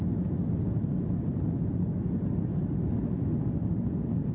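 Steady low rumble and rush of a jet airliner in flight, heard from inside the passenger cabin.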